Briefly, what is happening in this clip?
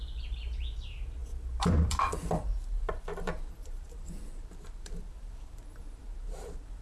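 Pedal-triggered battery spot welder firing through copper electrode pens onto a metal strip on 18650 cells.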